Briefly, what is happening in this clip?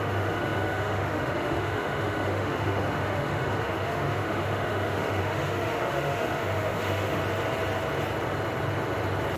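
Metal lathe running, its cutting tool turning a metal part with a steady whine and several ringing tones.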